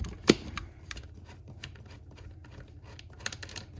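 Small clicks and taps of hard plastic chainsaw parts being handled and pulled apart by hand, with one sharper knock about half a second in and a few quick clicks near the end.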